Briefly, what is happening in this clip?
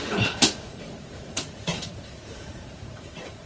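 Scattered clicks and light knocks of objects being handled.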